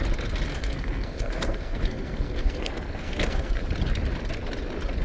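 Downhill mountain bike running fast down a dirt singletrack: tyres rolling over dirt and grass, with scattered sharp clicks and rattles from the bike over bumps. Wind buffets the microphone throughout.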